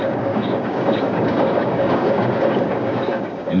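Steam locomotive running, a steady dense rush of exhaust and wheel noise, with the whistle's held tone dying away early on.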